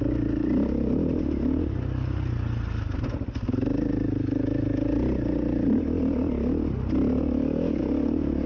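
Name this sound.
dirt bike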